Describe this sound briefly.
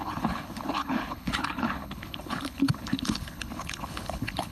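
A horse sniffing and nuzzling right at the camera, its muzzle brushing and bumping the microphone in scattered clicks and rustles.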